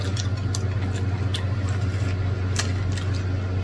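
Chewing with scattered soft mouth clicks, a few per second and irregular, over a steady low electrical hum.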